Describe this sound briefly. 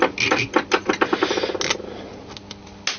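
Fingers handling small hard parts inside an opened sonar transponder's end assembly.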